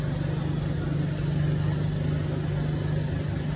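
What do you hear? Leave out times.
A steady low engine hum with no change in pitch, with a faint high hiss that comes and goes.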